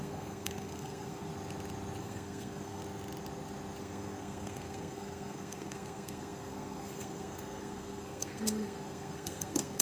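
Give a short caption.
Steady machine hum with several fixed tones.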